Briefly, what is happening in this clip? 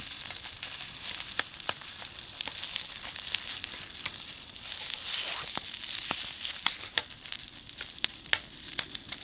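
Egg and rice sizzling in a black iron pan over a wood fire, stirred with a metal ladle, with the fire crackling throughout.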